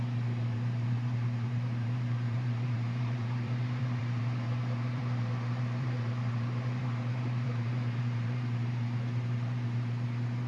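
Steady low hum with a faint hiss: the room tone of the narration microphone, with no other sound.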